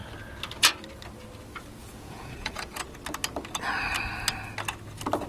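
Handling clatter on a workbench: scattered small clicks and knocks of objects and cables being moved about, the sharpest knock about half a second in and a quick run of clicks in the middle.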